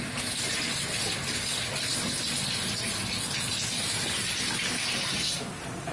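Steady hiss of running water, as from a tap, cut off suddenly about five and a half seconds in.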